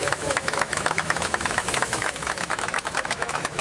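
A fast, dense run of sharp clicks, about ten a second, over crowd noise.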